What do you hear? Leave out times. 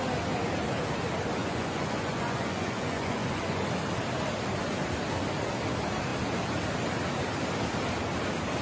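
Water pouring over a low weir and churning into white water in the pool below, a steady, even rush of noise that holds at the same level throughout.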